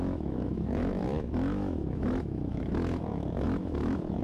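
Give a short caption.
A 2019 Yamaha Raptor 700R's single-cylinder four-stroke engine, fitted with an aftermarket Monster exhaust, heard close up from the rider's seat while the quad is ridden on a dirt trail. The engine revs up and eases off again and again, its pitch rising and falling with the throttle.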